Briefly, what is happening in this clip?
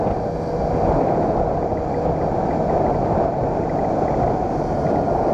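Wind rushing over the microphone on a moving Yamaha XJ6 motorcycle, with its inline-four engine running underneath.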